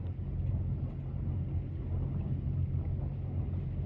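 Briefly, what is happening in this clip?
Steady low boat-engine rumble mixed with wind buffeting the microphone.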